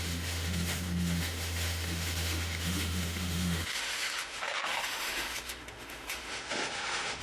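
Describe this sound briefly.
Disposable plastic gloves crinkling and rustling as hands press tofu rice and seaweed onto fried tofu pouches, over a steady low hum.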